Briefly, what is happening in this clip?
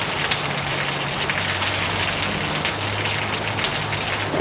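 Heavy rain falling, with streams of runoff pouring down and splashing onto a person and the wet pavement.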